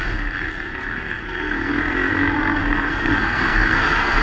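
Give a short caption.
Motocross bike engine heard from a camera mounted on the bike, revving up and falling off again and again as the rider accelerates and rolls off through the corners. A few sharp knocks come through from landings and bumps.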